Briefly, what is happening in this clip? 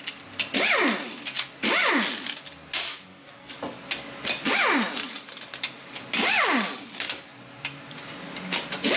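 Handheld power ratchet spinning out transmission case bolts in a series of about seven short runs, each falling in pitch, with a few light metal clicks before the first run.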